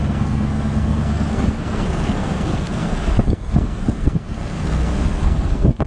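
Vehicle driving on a wet road: steady rush of tyre and wind noise. From about three seconds in, irregular gusts of wind buffet the microphone.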